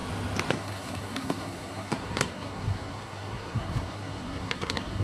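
A few small, sharp clicks and light handling noises as fingers work a rubber tyre onto a tiny metal wheel hub on a micro servo's axle, over a steady low hum.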